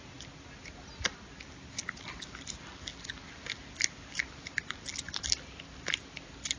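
Poodle chewing a snack with its mouth open: a run of quick, irregular clicks and crunches.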